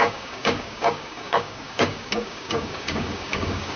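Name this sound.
knocking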